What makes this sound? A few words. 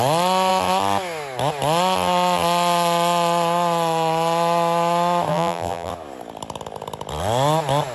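chainsaw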